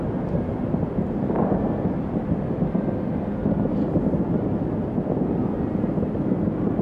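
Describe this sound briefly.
Distant aerial fireworks bursting in quick succession, the booms merging into a continuous rolling rumble like thunder.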